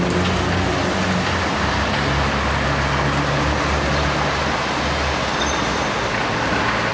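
Urban street ambience in the rain: a steady hiss of rain and wet-road traffic, with a low vehicle rumble that fades out about five and a half seconds in.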